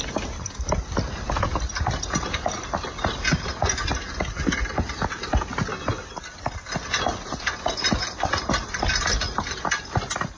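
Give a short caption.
A harnessed horse's hooves clip-clopping at a walk on concrete, a quick uneven run of strikes, as it pulls a metal cart with reel mowers rolling and rattling along behind.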